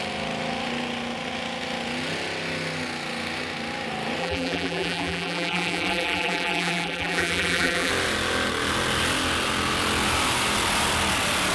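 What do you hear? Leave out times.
Tractor-pull engines running at high power: first a tractor engine whose pitch steps up and down a few times.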